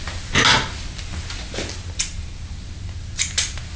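Scissors snipping: a few short faint cuts, two of them close together near the end.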